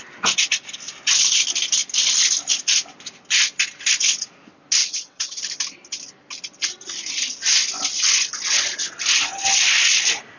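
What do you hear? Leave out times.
Aluminium foil crinkling and tearing as it is cut with a knife and shaped into a ring. The crackling goes on irregularly, with two short pauses.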